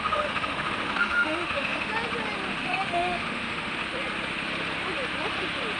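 Distant people's voices chatting in the background over a steady hiss.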